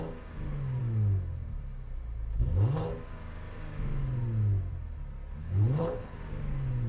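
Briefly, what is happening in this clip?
A 2016 Cadillac CT6's 3.6-litre V6 idling through its exhaust just after a cold start.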